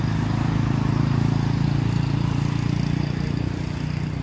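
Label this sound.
vehicle engine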